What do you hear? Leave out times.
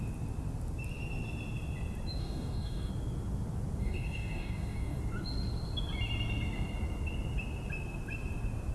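Bird calls: a series of clear, high whistled notes at stepped pitches, in clusters, over a steady low rumble.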